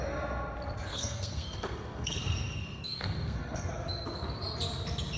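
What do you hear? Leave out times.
Basketball being dribbled and bounced on a hardwood gym floor, a run of irregular thuds throughout, echoing in a large hall, with players' voices calling out.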